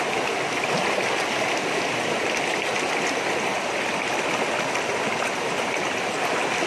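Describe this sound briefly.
Rocky river rushing over rapids and boulders: a steady rush of flowing water.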